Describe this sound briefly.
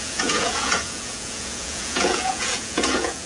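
A flat metal spatula scrapes and stirs grated cauliflower, carrot and chopped capsicum around a large aluminium pot in irregular strokes. The vegetables sizzle in hot oil as they sauté.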